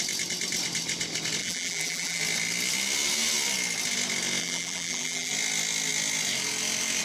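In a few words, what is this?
moped engine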